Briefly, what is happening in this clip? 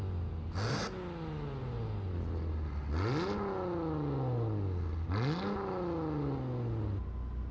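A 2014 Jeep Grand Cherokee's engine is revved in short blips at a standstill through Valvetronic Designs valved mufflers, with the resonator deleted. Each blip jumps up in pitch and falls back: four louder revs with the valves open.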